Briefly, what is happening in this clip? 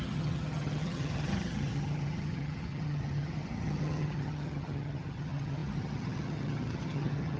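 Street traffic: motor vehicles running past.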